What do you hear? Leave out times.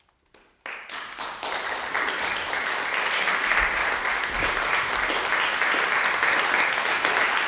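A moment of near silence.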